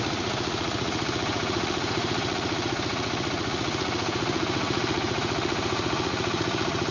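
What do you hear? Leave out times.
Small single-cylinder diesel engine running steadily at a constant speed, belt-driving a rice milling machine, with a fast even knock and the mill's rattle over it.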